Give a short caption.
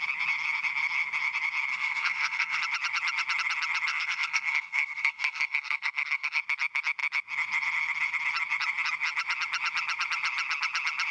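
Male European tree frog (Hyla arborea) calling with its vocal sac inflated: a loud, fast, unbroken run of pulsed notes.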